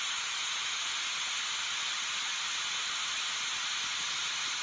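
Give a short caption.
Selenium JBL D220 Ti one-inch titanium compression driver playing pink noise very loud, a steady high-pitched hiss with little low end, as it is band-limited by a crossover.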